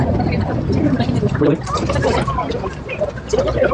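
Indistinct voices of people talking nearby, with no clear words, over a low steady background rumble.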